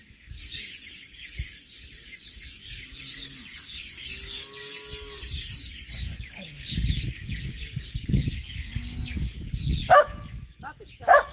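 A colony of purple martins calling, many birds chattering at once. Near the end, a dog barks twice, loudly.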